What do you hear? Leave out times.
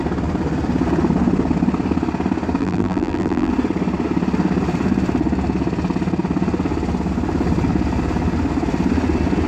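UH-60 Black Hawk helicopter's rotor and turbine engines running steadily as it hovers.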